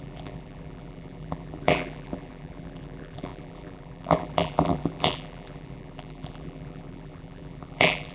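Diamond painting drill pen tapping drills onto the sticky canvas: sharp, isolated clicks, one about one and a half seconds in, a quick run of about five near the middle, and another near the end.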